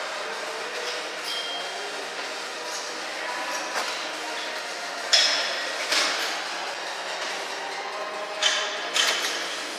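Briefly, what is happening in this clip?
Plate-loaded weight machine clanking during repetitions: sharp metal clinks and knocks at irregular intervals, a few louder than the rest, over steady gym background noise.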